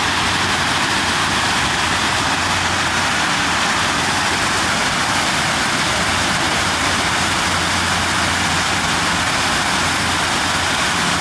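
Shallow mountain river rushing over a low stepped weir and rocks: a steady, dense rush of white water, with a low rumble underneath that grows stronger about halfway through.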